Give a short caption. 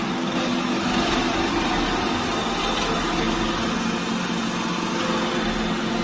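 iRobot Roomba i7+ robot vacuum running steadily, its suction motor and brushes whirring as it cleans along a rug edge.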